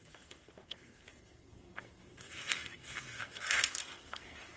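Paper pages of a handmade junk journal being turned by hand: two brief rustles of paper, about two and a half and about three and a half seconds in.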